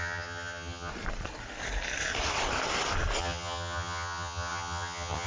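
Bicycles rolling, heard from a bike-mounted camera: wind rumble on the microphone and steady tyre noise, which grows louder and hissier about one and a half seconds in as the tyres roll from asphalt onto gravel. A few light clicks sound, and the sound cuts off sharply near the end.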